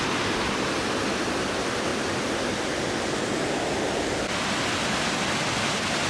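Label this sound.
waterfall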